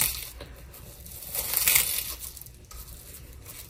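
Clear plastic cling wrap crinkling as it is pulled open around a foam brush. There are two short bursts, one at the start and one about two seconds in.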